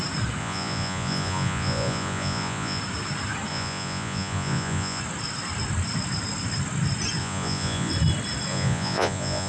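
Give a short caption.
Crickets chirping at night, a steady run of short high-pitched chirps, over a low rumbling noise.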